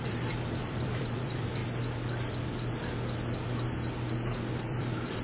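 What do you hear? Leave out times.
IV infusion pump alarm beeping.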